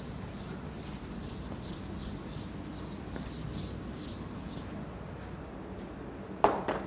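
Chalkboard duster wiping a blackboard in quick scraping strokes, which stop a little past halfway. A single sharp knock follows near the end.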